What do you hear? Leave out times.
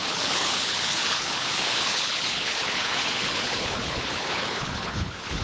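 Steady wind noise rushing over the microphone.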